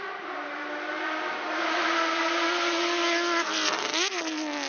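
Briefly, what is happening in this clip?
Inline-six engines of TC Bonaerense race cars at racing speed, several cars going by one after another, their pitch climbing and dropping through gear changes.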